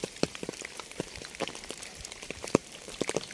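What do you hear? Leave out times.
Rain falling steadily: a dense, uneven scatter of sharp individual drop strikes over a continuous high hiss.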